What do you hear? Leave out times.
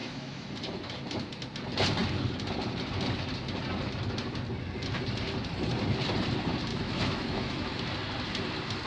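Inside a Škoda 31Tr trolleybus under way: steady running and road noise with frequent rattles and clicks from the fittings.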